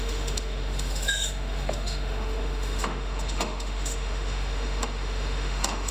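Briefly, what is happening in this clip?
Steel tow chains and hooks clinking and rattling against a tow truck's steel deck, in many short irregular clinks, over the steady low hum of an idling engine.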